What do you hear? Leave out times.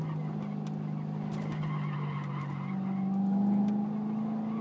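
2008 Chevrolet Corvette Z51's LS3 V8 heard from inside the cabin.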